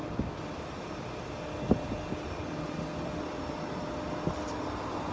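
A truck's engine runs steadily in the background, with a few sharp metal clicks over it, the loudest about one and a half seconds in, as hands work the steel side rail of the diamond-plate deck.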